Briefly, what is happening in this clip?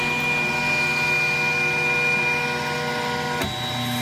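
Flashforge Dreamer 3D printer running with a steady hum of several tones.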